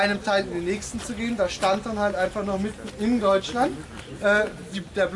moedlareuth - deutsch-deutsches museum
Produktion: Deutschlandradio Kultur/Norddeutscher Rundfunk 2009